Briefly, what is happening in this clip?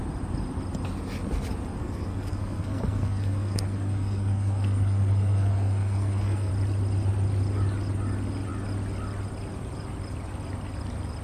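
Crickets chirping steadily in a quick, even pulse over a low steady hum.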